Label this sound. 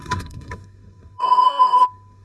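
test tone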